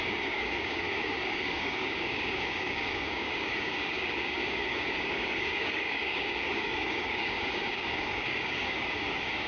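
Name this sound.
ambient noise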